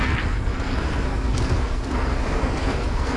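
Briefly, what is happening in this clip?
Wind rumbling over the microphone and tyres rolling on a dirt trail during a fast mountain bike descent, with occasional brief clatters from the bike.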